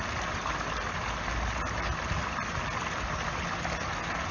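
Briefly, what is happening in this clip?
Fountain water jet from a squirrel statue splashing steadily onto a pond's surface, with a low steady hum underneath.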